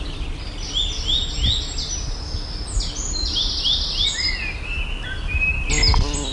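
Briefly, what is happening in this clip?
Small birds chirping in recurring bursts of short high twitters.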